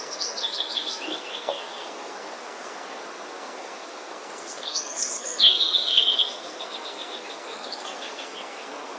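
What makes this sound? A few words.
songbird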